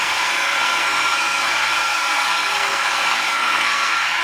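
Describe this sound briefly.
Homemade multi-blade circular sawmill running and ripping a log lengthwise: the steady loud whine of the spinning saw blades mixed with the noise of cutting wood.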